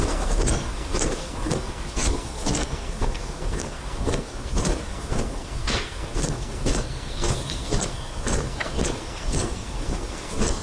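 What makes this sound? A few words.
footsteps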